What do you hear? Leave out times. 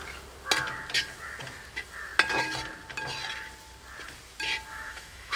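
Metal spatula stirring and scraping spice masala around a metal cooking pot, with sharp clinks of metal on metal, some ringing briefly, over a faint sizzle as the raw spice powders fry in the onion-tomato base.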